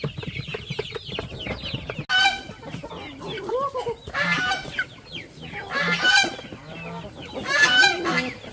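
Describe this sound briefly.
Chickens.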